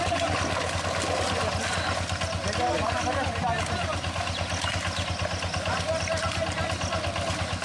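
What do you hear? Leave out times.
A small engine running steadily with an even, low pulse, under men's voices talking in the background.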